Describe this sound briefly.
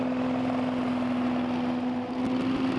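Ferris FB3000 stand-on leaf blower running steadily at high speed: the 35 hp carbureted engine's steady note over the rush of air from its large impeller.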